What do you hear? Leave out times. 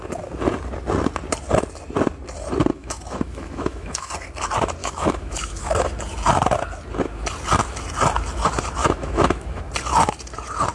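Crumbly white snow ice being bitten and chewed close to the microphone: a dense, continuous run of crisp crunches, one bite after another.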